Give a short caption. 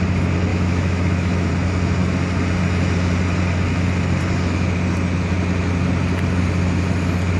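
A steady low mechanical hum at two constant pitches, an octave apart, over an even hiss, unchanging throughout.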